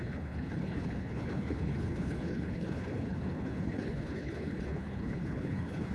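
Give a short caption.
Freight train of open gondola wagons rolling past close by: a steady rumble of steel wheels with the clickety-clack of wheelsets over the rail joints, and a thin, steady high wheel squeal over it.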